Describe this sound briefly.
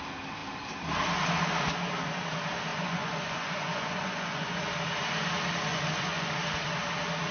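RFC 4-4-1 5-litre bottle water filling machine running, with sharp mechanical clicks now and then.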